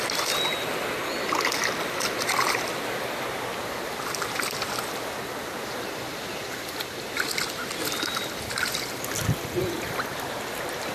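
River water lapping and splashing around a landing net and a camera held at the surface, in short clusters near the start, around one and a half to two and a half seconds in, and again around seven and a half to eight and a half seconds in, with a low bump near nine and a half seconds in, over a faint steady rush of current.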